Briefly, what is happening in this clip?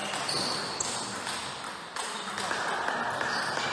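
Table tennis rally.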